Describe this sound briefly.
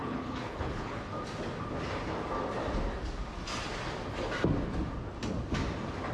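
Bowling alley din: bowling balls rolling down the lanes in a continuous low rumble, with pins crashing and knocking several times.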